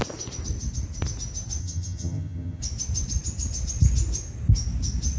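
A high chirping call rapidly repeated, about seven notes a second, in two runs, the second starting about two and a half seconds in. A sharp click comes at the very start, and two dull thumps fall in the second half.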